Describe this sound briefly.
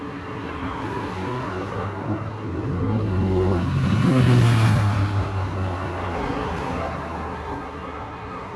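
A car driving on a rough gravel road, with engine and tyre rumble heard from inside the car.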